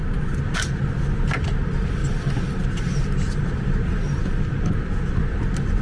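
Two sharp plastic clicks about half a second in, from handling an extension cord's plastic socket and a screwdriver, then faint small ticks as a screwdriver turns a screw in the cord's plug, over a steady low hum.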